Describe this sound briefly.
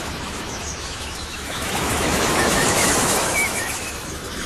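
Outdoor nature ambience.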